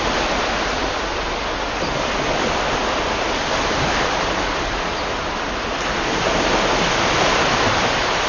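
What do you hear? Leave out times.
Ocean surf breaking and washing over a rocky shore.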